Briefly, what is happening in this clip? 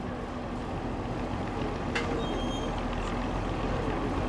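Vintage crawler face-shovel excavator running steadily.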